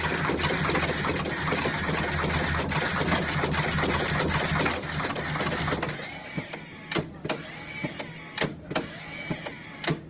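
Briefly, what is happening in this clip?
Automated circuit-board assembly machine running: a fast, steady mechanical chatter of clicks over a low hum.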